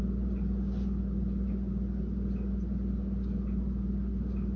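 Steady low hum with a faint tick about once a second.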